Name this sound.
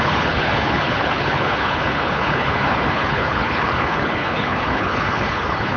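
level crossing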